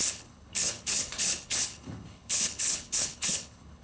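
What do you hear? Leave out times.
Aerosol can of Rust-Oleum primer spraying in short hissing bursts, mostly in quick runs of three to five.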